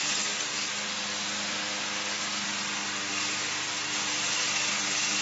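Alpina BL 510 lawn mower's engine running steadily and faintly while cutting grass.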